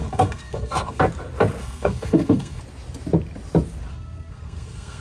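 A run of irregular metallic clicks and knocks from hand tools working the output-cable bolt on an alternator as it is fitted and tightened, dying away about three and a half seconds in.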